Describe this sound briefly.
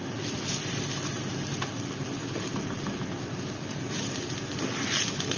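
Pumpkin, minced prawn and pork patties sizzling steadily in shallow oil in a frying pan, with a couple of brief clicks.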